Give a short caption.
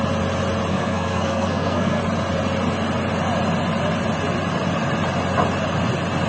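Komatsu PC200 hydraulic excavator's diesel engine running steadily under load as it digs, with a few short knocks.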